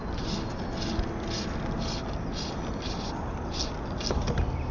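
Fly line being stripped in through the rod guides in short pulls: a run of soft, scratchy rasps, several a second, over a low steady rumble.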